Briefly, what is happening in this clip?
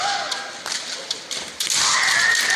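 Kendo players' kiai.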